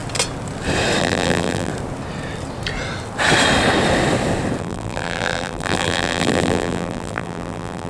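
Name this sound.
blowing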